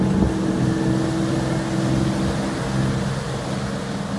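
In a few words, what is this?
boat engine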